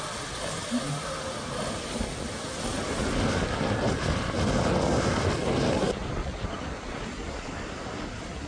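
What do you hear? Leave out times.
Motorboat engines running with water rushing past the hulls, and wind buffeting the microphone.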